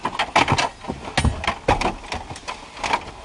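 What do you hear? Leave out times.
Irregular clicks, knocks and rattles of hands and tools working on a pickup truck's partly dismantled dashboard.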